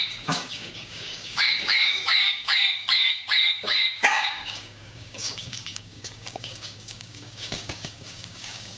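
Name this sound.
dog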